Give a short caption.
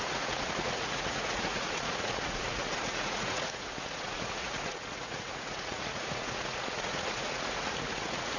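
Heavy rain falling steadily on a tarp shelter and the grass around it, a dense continuous hiss.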